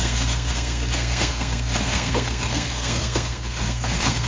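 Plastic bag crinkling and rustling as raw chicken pieces are squeezed and shaken inside it by hand to coat them in powder for karaage, over a steady low hum.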